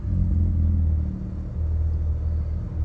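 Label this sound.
car engine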